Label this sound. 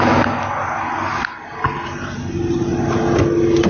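camera handling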